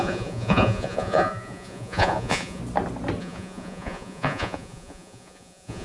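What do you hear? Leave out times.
A wooden spoon stirring onions and carrots in a stainless steel pot, with irregular knocks and scrapes against the pot's sides and bottom.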